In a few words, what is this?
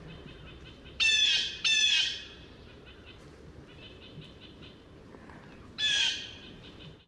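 blue jay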